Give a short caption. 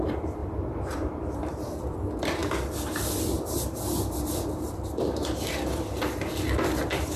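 Sheets of paper being handled and folded: soft rustling, sliding and creasing with scattered light taps on the table.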